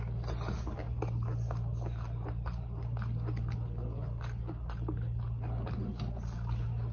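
Close-up chewing of a mouthful of tuna burrito: a bite at the start, then a steady run of wet mouth clicks and small crunches, over a constant low hum.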